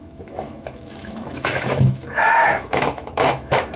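After a quiet second or so, a knock, then a loud breathy exhale of disgust from a man eating mung bean sprouts, followed by a few short handling noises from a plastic soda bottle.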